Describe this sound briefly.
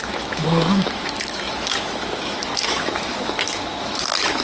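Crisp fuchka (pani puri) shells crunching and crackling as they are bitten and chewed, with wet slurping of the spiced water they are filled with.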